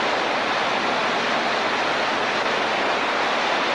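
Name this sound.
floodwater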